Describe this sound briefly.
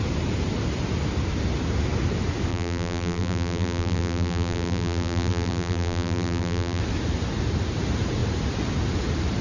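Turbulent, foaming muddy water churning and rushing: a loud, steady, unbroken rush of water, heaviest in the low range.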